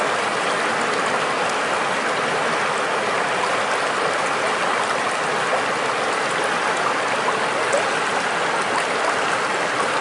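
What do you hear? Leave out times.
River water flowing in a steady rush over a rippled, shallow bed, with a few small splashes and gurgles.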